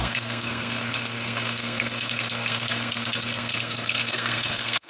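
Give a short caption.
Batter-coated chicken gizzards deep-frying in hot oil in a wok, sizzling.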